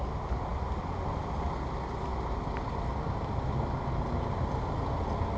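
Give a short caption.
Steady city street traffic noise from passing cars and buses.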